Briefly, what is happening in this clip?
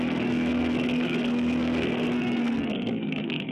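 VW Golf Mk1 rally car's 1.6-litre 8-valve four-cylinder engine, standing still.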